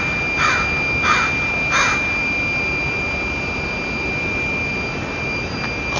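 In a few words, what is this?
crow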